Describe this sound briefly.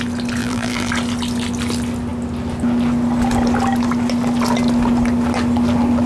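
Liquid pouring and trickling into a water-filled cast-iron cauldron, with scattered small clicks and knocks over a steady low hum.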